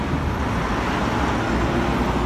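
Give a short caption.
Road traffic on a city street: vehicles driving past in a steady wash of tyre and engine noise that swells and fades.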